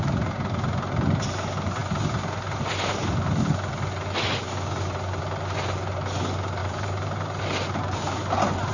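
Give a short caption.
Mahindra 475 DI tractor's diesel engine running steadily, its low note swelling and easing several times as it pulls in soft mud, with a few short hissy puffs over it.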